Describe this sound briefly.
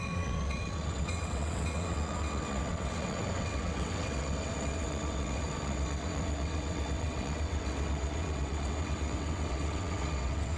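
Rocky Mountaineer passenger train led by EMD GP40-2W and GP40-2 diesel locomotives, with a low diesel rumble as it approaches.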